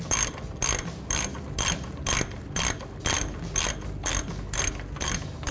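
Hand ratchet and 18 mm socket backing out a loosened brake caliper bracket bolt: the pawl clicks in short bursts on each back-stroke, about two strokes a second, thirteen in all.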